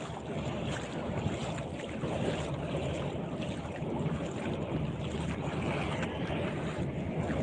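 Steady wind rumbling on a phone's microphone, over the wash of a shallow river.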